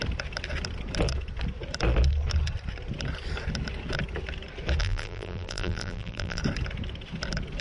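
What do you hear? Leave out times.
Bicycle rolling fast down a rough dirt trail: tyre noise and the frame clattering, with frequent knocks over bumps and roots, over a heavy low rumble.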